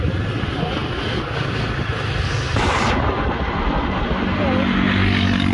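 Road traffic heard from a moving vehicle: a steady low rumble of engines and tyres. Near the end a passing vehicle's engine hum swells to the loudest point.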